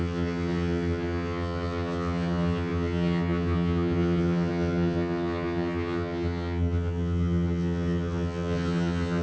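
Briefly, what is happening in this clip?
Small dirt bike engine under a rider, revving up and easing off over and over. The pitch climbs.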